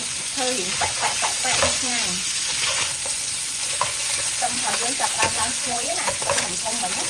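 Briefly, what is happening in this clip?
Crab pieces in their shells sizzling as they are stir-fried in a hot wok, with the spatula scraping and knocking against the pan and shells throughout.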